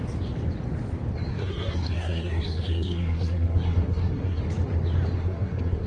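Small birds chirping in short calls, busiest in the middle, over a steady low rumble.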